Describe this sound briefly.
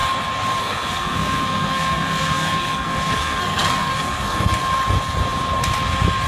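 Heavy demolition machinery running steadily, with a low rumble and a constant high whine, and occasional knocks and crunches of breaking material.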